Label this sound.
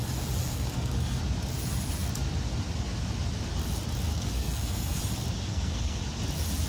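road traffic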